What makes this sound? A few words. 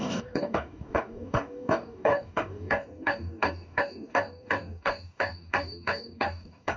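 hammer on anvil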